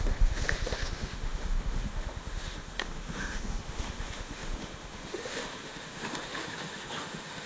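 Water sloshing and splashing in a shallow river as a person wades along behind a dog swimming just ahead, with low wind-like rumble on the microphone.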